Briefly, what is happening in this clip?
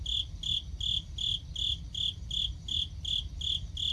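A cricket chirping steadily.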